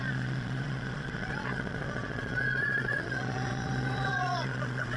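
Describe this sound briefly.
Robinson R44 helicopter heard from inside its cabin: the steady low drone of its piston engine and rotors, holding an even pitch throughout.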